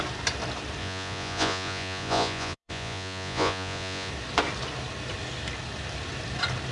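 A metal spoon stirring a thick spinach-and-beef curry in a metal pot, with about seven short scrapes and clicks of the spoon against the pot at irregular intervals. Under them the curry sizzles faintly and steadily on high heat.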